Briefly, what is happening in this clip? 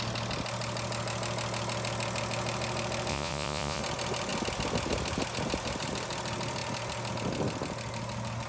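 1932 Chevrolet's 194 ci inline-six idling steadily.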